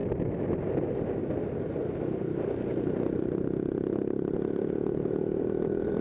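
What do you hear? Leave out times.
Motorcycle engine running at road speed under heavy wind rumble on the microphone.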